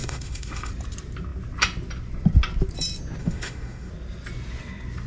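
Metal hand tools, sockets and lug nuts clinking and clicking as they are handled at a truck wheel, with a low thump and a ringing metal clink about two and a half seconds in.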